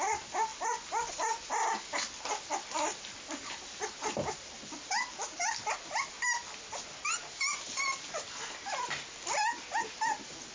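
A litter of puppies about two and a half weeks old whimpering and squeaking: many short, high yips in quick succession, several a second, with a short lull about three and a half seconds in.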